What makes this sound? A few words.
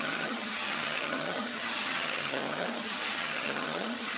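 motorcycle engine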